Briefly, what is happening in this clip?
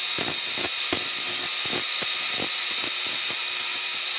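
Angle grinder cutting through thin steel Unistrut channel, a loud continuous grinding with the motor's whine wavering as the disc bites into the metal.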